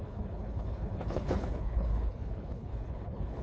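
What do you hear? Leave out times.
Steady low engine rumble and road noise inside a moving truck's cab.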